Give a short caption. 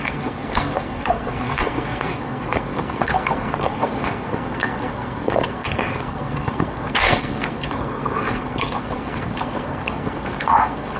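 A man chewing braised kimchi and pork back ribs close to a clip-on microphone: irregular wet mouth clicks and smacks, with a few louder clicks spread through.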